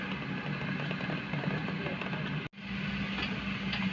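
Diesel engines of Kobelco hydraulic excavators running steadily at a working pace, a constant low hum. The sound cuts out for an instant about two-thirds through, then carries on, with a few faint knocks near the end.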